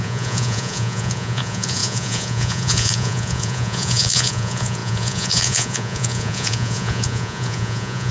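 Horsfield tortoise biting and tearing a hand-held leafy green, with a few crisp crunches about a third of the way in and around the middle, over a steady low hum.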